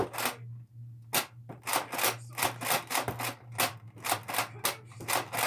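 Nerf N-Strike Raider CS-35 pump-action dart blaster firing repeatedly: a fast run of sharp plastic clacks and pops as the pump is worked and darts are shot, about three a second.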